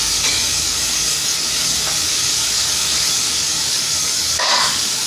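Chicken breast strips frying in hot oil, a steady sizzle. About four and a half seconds in, a short, loud hiss flares up as a piece is moved in the oil, then settles back.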